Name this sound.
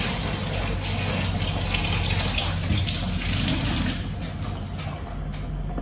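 simmering soup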